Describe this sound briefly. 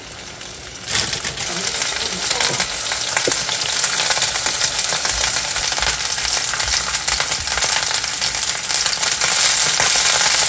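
Chicken breast frying in oil in a non-stick pan.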